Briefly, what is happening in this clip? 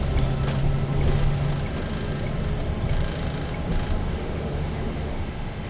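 Bus engine drone and road noise heard from inside the moving coach's cabin.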